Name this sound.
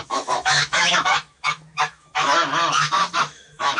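poultry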